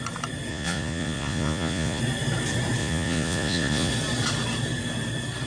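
A steady low machine hum with a thin, constant high whine over it. A few light clicks come early on, from plastic petri dishes and lids being handled.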